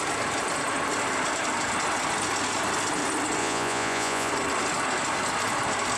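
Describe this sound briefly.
Steady noise of running machinery: an even hiss with a faint high-pitched whine on top.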